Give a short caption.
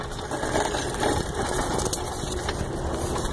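Steady rushing wind and rolling noise on a phone's microphone while riding a bicycle, with a couple of sharp knocks from bumps or handling.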